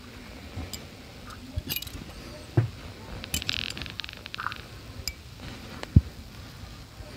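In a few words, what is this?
handling noise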